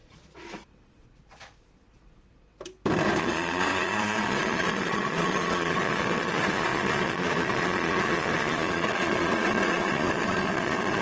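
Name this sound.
blender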